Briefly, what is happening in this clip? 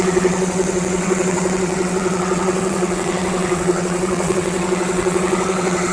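Air compressor running with a steady, fast-pulsing hum, feeding a spray gun, with a faint hiss of the gun spraying paint.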